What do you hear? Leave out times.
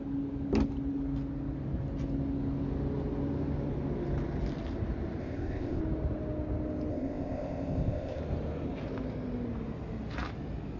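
A motor vehicle's engine droning with a low rumble underneath.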